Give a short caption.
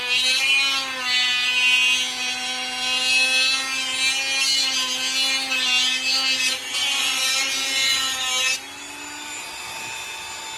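Dremel rotary tool running with a steady high whine, its bit grinding and contouring the edge of a Kydex sheath.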